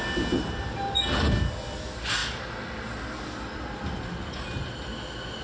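Running noise inside a Tokyo Waterfront Area Rapid Transit 70-000 series electric train car under way: a steady rumble of wheels on track. About a second in there is a brief loud burst of noise, and a fainter one about a second later.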